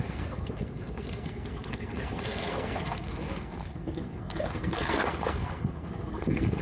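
Steady low rumble of wind and sea water at a rocky shoreline, with a brief louder rustle about four and a half seconds in and a couple of low knocks near the end.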